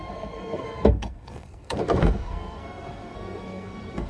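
Electric power window motor in a 1949 Dodge Power Wagon's door, running the glass with a steady whine. It stops with a thunk about a second in, then starts again with another thunk near two seconds and runs on, its pitch rising slightly.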